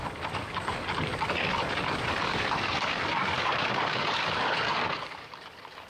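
A dense clatter of quick knocks over a noisy hiss, rising in level and then cutting off suddenly about four and a half seconds in.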